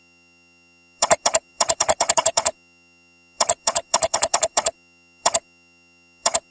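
Computer mouse button clicking repeatedly, each click a quick double tick of press and release. There are two fast runs of clicks, the first starting about a second in and the second about three and a half seconds in, followed by two single clicks, with dead silence between.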